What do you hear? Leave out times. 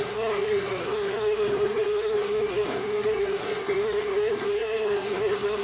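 Aerosol can of Duplicolor vinyl and fabric flat black paint hissing in long sprays with a few brief breaks, over a steady hum.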